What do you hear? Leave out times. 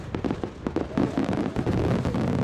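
Aerial fireworks.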